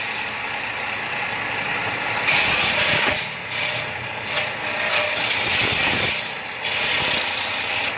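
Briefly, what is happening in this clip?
Bench-mounted circular table saw ripping wooden boards.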